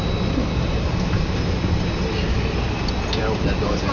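Steady low hum of a parked airliner's cabin during boarding, with faint passenger voices and a few light clicks.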